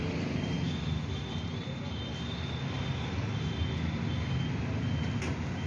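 Steady vehicle engine and road traffic noise, with faint high-pitched tones coming and going.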